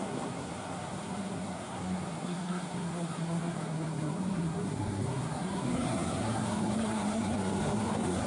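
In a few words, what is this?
dump truck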